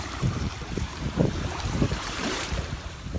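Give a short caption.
Wind buffeting the microphone over the hiss of small waves washing up a sand beach.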